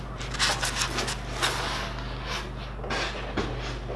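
Rigid foam insulation boards and wooden panels being slid and stacked by hand: irregular scrapes, rubs and light knocks.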